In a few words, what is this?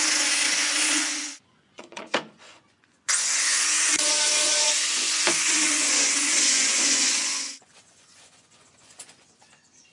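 power sander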